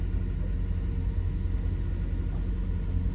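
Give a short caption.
A motor cruiser's inboard engine running steadily underway, a constant low drone with faint steady tones above it.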